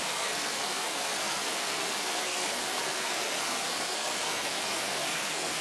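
Waterfall cascading down a rock face onto boulders: a loud, steady rush of falling water.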